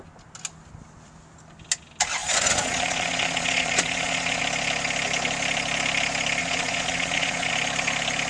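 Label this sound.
tractor engine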